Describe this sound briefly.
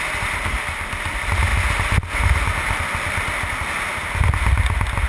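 Wind buffeting and rushing over the microphone of a camera on a moving bicycle, in irregular low gusts over a steady hiss of tyres on asphalt.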